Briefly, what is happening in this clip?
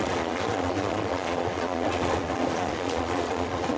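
Hoover Dynamic Next washing machine drum tumbling wet laundry through the water of the final rinse, with sloshing and splashing over a steady low hum.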